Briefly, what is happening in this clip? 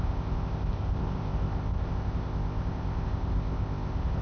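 Steady road and wind noise inside a moving car with the windows open: a loud, even low rumble of wind buffeting and tyres, with a faint steady hum running through it.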